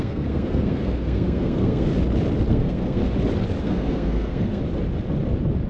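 Wind buffeting the microphone of a camera carried down a ski run at speed: a steady low rush, mixed with the hiss of skis sliding over packed, groomed snow.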